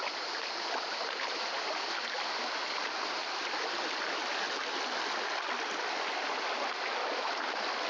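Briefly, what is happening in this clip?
Shallow stream rushing steadily over rocks.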